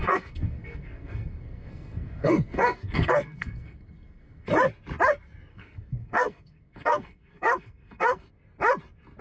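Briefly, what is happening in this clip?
Dog barking.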